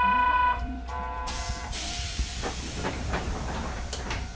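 A departure buzzer sounds a long tone and then a short one. The tram's air brake is then released with a loud hiss that fades over about two seconds, and scattered knocks follow as the Hankai Mo 161 tram starts to move.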